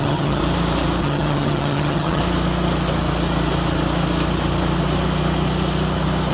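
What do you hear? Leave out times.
Riding lawn tractor's small engine running steadily at an even speed while the tractor is driven.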